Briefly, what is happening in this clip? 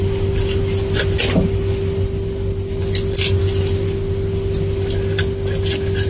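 Knife slicing boiled chicken gizzard and liver on a wooden cutting board: a few faint, scattered taps and clicks as the blade cuts through and meets the board, over a steady low hum.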